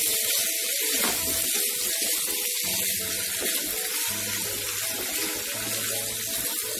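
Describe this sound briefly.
Kohlrabi and potato cubes sizzling in oil and masala in a frying pan as they are stirred with a spatula.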